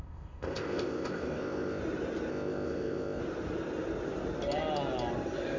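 Busy restaurant kitchen din that starts suddenly about half a second in: steady chatter of many voices with scattered sharp clinks of glass and metal, and one voice standing out near the end.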